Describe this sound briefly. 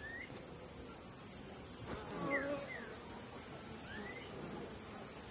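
Steady, high-pitched insect trill, like a cricket's, with faint short chirps scattered over it.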